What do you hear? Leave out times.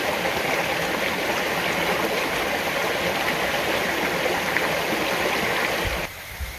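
Small, shallow woodland stream running over pebbles and sticks: a steady rush and trickle of water.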